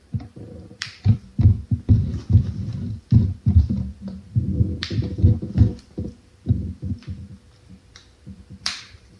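Handling of small plastic toy-set pieces on a wooden table: a busy run of dull knocks and bumps, quieter in the last few seconds, with three sharp plastic clicks about four seconds apart.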